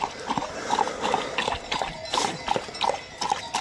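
A dog lapping water quickly and steadily, with wet slurping laps at about four to five a second.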